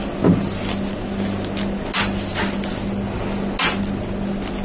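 A crochet hook and knitting needles clicking faintly three times while stitches are bound off, over a low steady hum.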